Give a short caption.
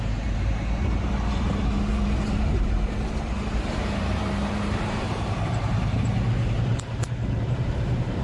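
Semi-truck engine and road noise running steadily while driving on the highway, a continuous low drone that rises and falls a little with no sharp events.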